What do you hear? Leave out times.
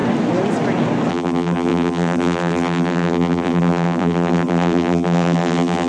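A slow procession of police cars passing at low speed: a steady hum of engines and tyre noise on the road, with faint voices of people standing by.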